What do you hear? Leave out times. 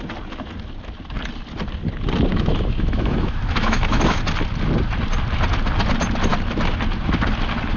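Riding noise from an e-mountain bike on a dirt trail: wind buffeting the microphone with a deep rumble, and the tyres and frame rattling over rough ground in many small clicks.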